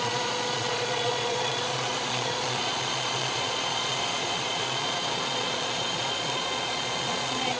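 Electric mixer grinder running steadily at full speed, churning milk cream with ice water to separate out the butter. Near the end the motor is switched off and winds down, its pitch falling away.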